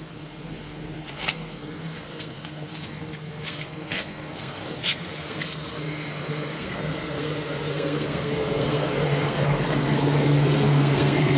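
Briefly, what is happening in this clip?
Steady high-pitched buzzing of an insect chorus.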